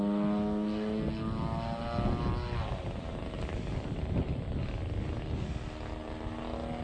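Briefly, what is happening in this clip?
Timber 110 RC plane's motor and propeller whining overhead, the pitch rising and falling as it manoeuvres.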